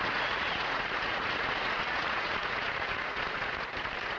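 Studio audience applauding, a dense, steady clatter of many hands clapping.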